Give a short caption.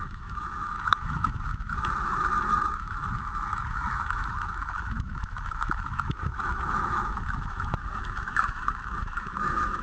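Muffled underwater noise picked up by a camera in a waterproof housing: a steady low rumble of moving water with a hissing middle band and a faint steady high whine, with scattered faint clicks.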